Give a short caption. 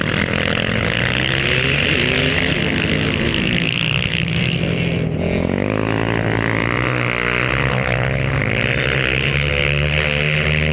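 A 450cc four-stroke dirt bike engine running hard, its pitch climbing and dropping back several times as the bike accelerates across the ice.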